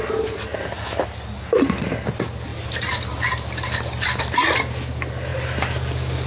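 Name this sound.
sauce sizzling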